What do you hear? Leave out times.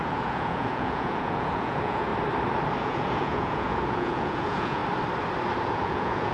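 Road traffic passing close by: cars, a truck and a bus go past over a steady hum.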